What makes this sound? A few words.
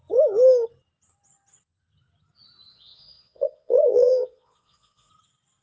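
pigeon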